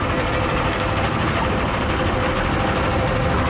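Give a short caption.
Motor-driven sugarcane juice press running with a steady hum, its steel rollers crushing stalks of cane as they are fed through by hand.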